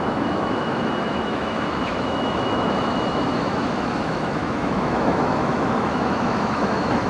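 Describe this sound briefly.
Steady street traffic on a wide city avenue: cars passing, with a streetcar moving off along its tracks.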